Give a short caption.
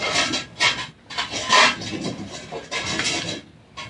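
A block of cheese grated on a small metal hand grater: clusters of quick, sharp scraping strokes with short pauses between them.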